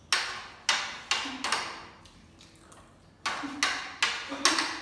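Metal spoons clinking against plates while eating: sharp, ringing clinks, about four in the first two seconds, then a pause, then a quicker run of about five.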